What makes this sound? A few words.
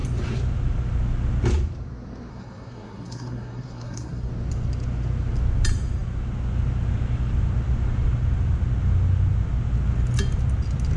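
hand tools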